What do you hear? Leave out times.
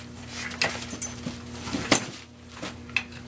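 Caster wheels being handled and their metal stems pushed into the bassinet's tubular metal frame legs: a series of irregular clicks and knocks.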